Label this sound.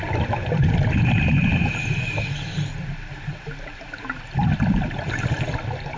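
scuba bubbles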